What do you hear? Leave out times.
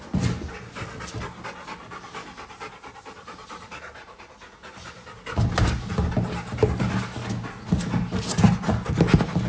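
Rottweiler puppy panting hard as it plays with an exercise ball.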